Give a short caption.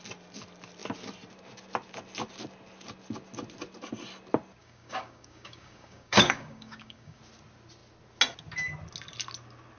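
A knife crunching through the crispy breaded crust of a cheese-filled pork cutlet on a wooden cutting board, a dense run of crackly crunches.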